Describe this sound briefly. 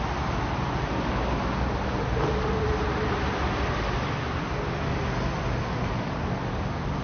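A vehicle engine idling, a steady low rumble that holds even throughout.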